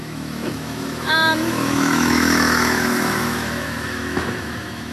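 A car passing on the street: engine and tyre noise swell to a peak about two and a half seconds in, then fade away.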